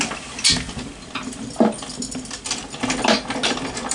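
Scattered clicks and rustles of small items and containers being handled and moved about while searching for a piece of jewellery.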